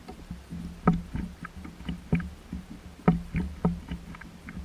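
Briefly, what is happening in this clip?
Irregular knocks and taps on a Hobie kayak's plastic hull and gear as the fishing rod and landing net are handled during a fight with a fish.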